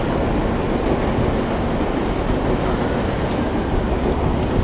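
Trains running on the tracks at Tokyo Station, a steady, even noise with no clear beginning or end.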